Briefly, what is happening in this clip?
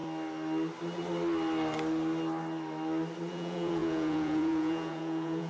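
Eureka Maxima upright vacuum running on a rug with a steady high whine, its brush roll broken.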